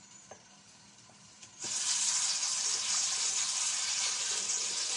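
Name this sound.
water tap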